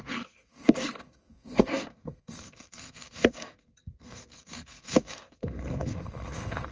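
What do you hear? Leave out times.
A large kitchen knife slicing a red onion and pickles on a plastic cutting board: rasping cuts through the vegetable, each ending in a sharp knock of the blade on the board, about five cuts in all.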